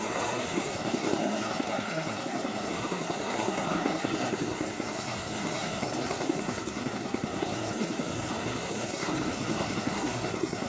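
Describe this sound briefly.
A two-bladed rescue helicopter hovering, its rotor and engine making a loud, steady noise that holds one pitch.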